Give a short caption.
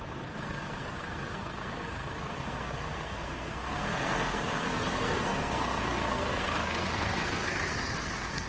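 Car assembly plant noise.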